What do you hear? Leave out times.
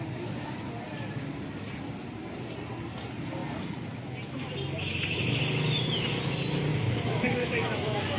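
Street ambience.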